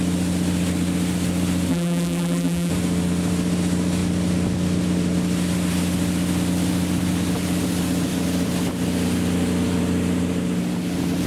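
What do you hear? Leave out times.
Speedboat engine running steadily at speed, with the rush of water and spray along the hull.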